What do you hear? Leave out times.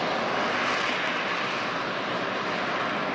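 F-35B Lightning II hovering in vertical-landing mode, its F135 jet engine and shaft-driven lift fan running as a loud, steady roar. A whistling whine rides on the roar and swells and fades several times.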